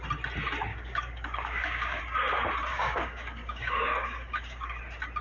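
Several mechanical cuckoo clocks and pendulum wall clocks ticking at once, their many quiet ticks overlapping out of step.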